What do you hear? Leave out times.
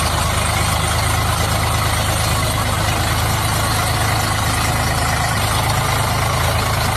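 Steady, unchanging tractor engine idling sound, with a low hum and an even haze above it.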